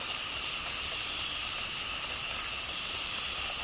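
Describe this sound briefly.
Steady night chorus of insects in tropical forest: several unbroken high-pitched drones layered together.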